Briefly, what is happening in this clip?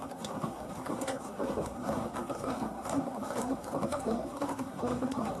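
Samsung WW90K5410UW front-loading washing machine's drum tumbling wet laundry through water.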